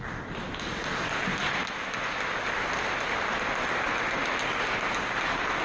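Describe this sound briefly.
A crowd applauding.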